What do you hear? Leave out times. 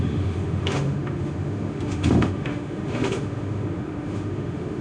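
Tools being handled on a workbench while flux goes onto a circuit board: a few short knocks and taps.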